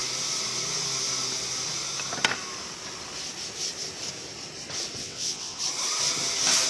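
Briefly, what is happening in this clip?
Hand-held sandpaper rubbing along wooden boards in quick strokes.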